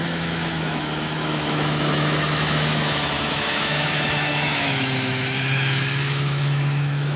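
Boat's outboard motor running steadily under way, its drone shifting slightly in pitch a couple of times, over a steady hiss of wind and water.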